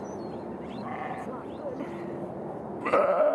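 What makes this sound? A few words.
sheep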